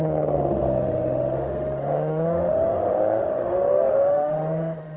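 Car engine and exhaust through an HKS Super Turbo Muffler, accelerating with a steadily rising note, then falling off sharply near the end.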